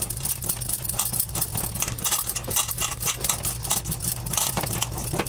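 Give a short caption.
A hand mixing wet, spice-coated fish pieces in a stainless steel bowl, with the glass bangles on the wrist clinking and jingling in a quick, uneven run of small clicks.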